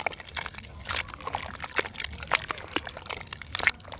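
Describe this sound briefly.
Hands squeezing and crumbling lumps of wet dirt in a bucket of muddy water.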